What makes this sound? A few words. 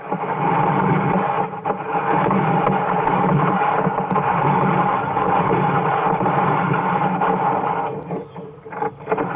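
sewer camera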